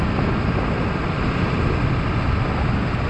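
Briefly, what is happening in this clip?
Motor vehicle running steadily, a constant low hum under an even rushing noise.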